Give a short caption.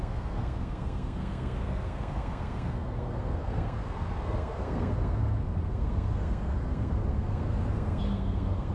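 Road traffic: engines idling and running in a queue of cars.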